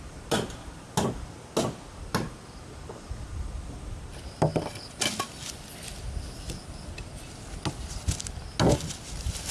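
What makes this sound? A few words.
wood chopping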